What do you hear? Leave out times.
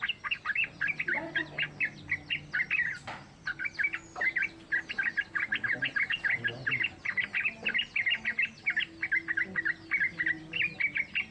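Yellow-vented bulbul (trucukan) singing in long, fast chattering runs of notes, broken by short pauses.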